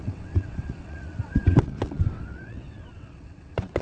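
Fireworks going off: sharp bangs of bursting shells, two close together about one and a half seconds in and a quick cluster of cracks near the end, over a low rumble. Between the bangs there is a wavering whistle.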